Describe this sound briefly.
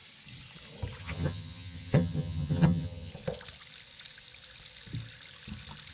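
Water running steadily from a tap into a sink, with several short knocks.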